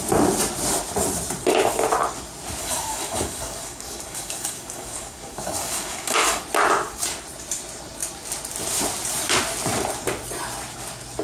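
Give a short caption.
Unboxing a folded rollaway bed: cardboard scraping and plastic wrap rustling, with five sharp knocks and clatters as the bed's metal frame is pulled from its box and set down.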